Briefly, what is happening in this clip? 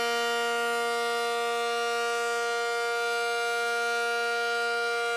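ACA Cyclone 125 outdoor warning siren winding up.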